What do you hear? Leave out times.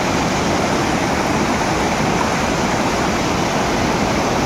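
Flood stream swollen by heavy rain, its muddy water rushing over rocks in a steady, unbroken torrent.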